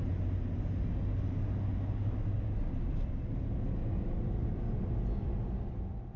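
Steady low rumble of engine and road noise inside a moving van's cabin, fading out near the end.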